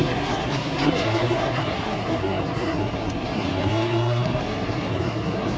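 Feed truck's engine running steadily, heard from inside the cab as it drives slowly, a constant hum with a held mid tone.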